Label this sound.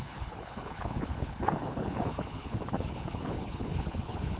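wind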